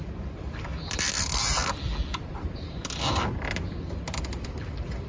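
Nylon cable ties being pulled tight, the ratcheting zip of the tie's teeth through its head: a long pull about a second in, a shorter one around three seconds, then a few quick clicks.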